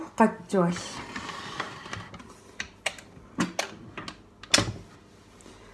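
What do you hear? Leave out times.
Scattered knocks and clicks of a stainless steel stand-mixer bowl and a plastic measuring jug being handled and set in place.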